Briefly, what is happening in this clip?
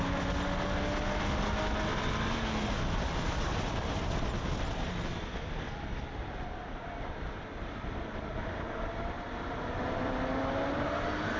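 Seat Leon Cupra R's turbocharged four-cylinder engine heard on board at full throttle on track, the engine note climbing with revs and dropping sharply at each gear change, several times over.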